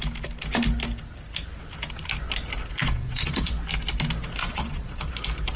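Typing on a computer keyboard: a run of irregular keystrokes as a misspelled name is corrected and a short new name is typed.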